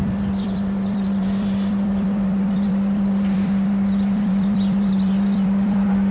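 A steady low hum held at one pitch, dropping in level near the end, with faint high bird chirps above it.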